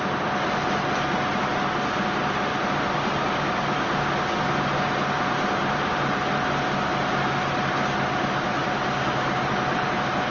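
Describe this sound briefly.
Heavy wrecker's diesel engine running steadily: a constant drone with a steady whine over it.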